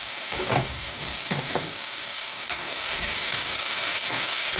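Diced tomatoes and onions sautéing in a pot: a steady sizzle, a little louder about three seconds in, with a wooden spatula stirring and knocking against the pot several times.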